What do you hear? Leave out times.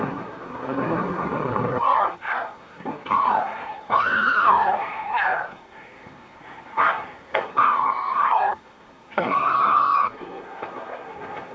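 High-pitched wailing cries over a hissy old film soundtrack. A long cry slides slowly downward.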